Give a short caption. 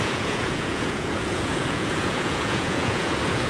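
Sea surf washing and breaking among coastal rocks, a steady rush of water with wind on the microphone.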